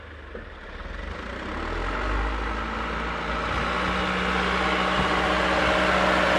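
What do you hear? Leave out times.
John Deere 2850 tractor's four-cylinder turbo diesel engine running while it plows snow, its pitch rising and falling with the revs.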